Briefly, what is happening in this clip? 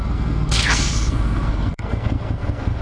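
Ducati Monster 796 air-cooled L-twin running under way.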